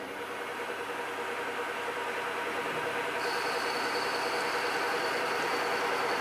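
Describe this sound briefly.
EMCO V13 metal lathe running under power while single-point cutting a 1 mm pitch thread: a steady whine from the motor and gear train, with a faint high squeal that comes and goes a few times.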